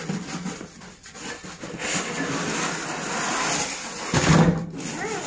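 Cardboard box flaps and polystyrene foam packing blocks scraping and rustling against the plastic-wrapped two-burner gas stove as it is worked out of its shipping box, with one louder thump about four and a half seconds in.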